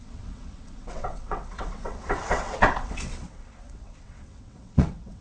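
Handling noise in a wood-panelled room: a run of knocks and clunks over a couple of seconds as a small button accordion is set down on a wooden floor and someone gets up and walks across it, then one sharp knock at a wooden cupboard about four and a half seconds in.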